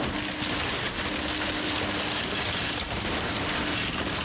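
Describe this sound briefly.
Bulk-waste truck's engine and hydraulics running under load with a steady whine, while bulky items crack and snap as they are crushed.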